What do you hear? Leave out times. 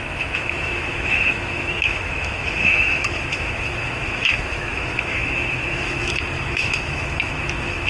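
Irregular sharp clicks and knocks of a climbing stick and its strap buckle against a tree trunk as the stick is strapped on and stepped onto.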